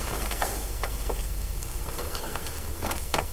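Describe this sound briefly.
Cooling fans of an open, running PC server with a steady low hum.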